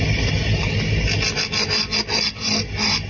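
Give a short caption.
Wood lathe running with a steady hum while a hand-held chisel scrapes and cuts into a spinning wooden block, turning it round.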